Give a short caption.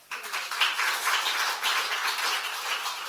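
Audience applause welcoming a speaker to the stage.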